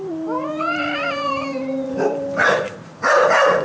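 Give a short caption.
Domestic cats caterwauling in a territorial standoff.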